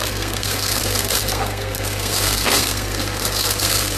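Thin clear plastic bag crinkling and rustling as hands untie its knot, in irregular crackles with one sharper rustle nearly two and a half seconds in.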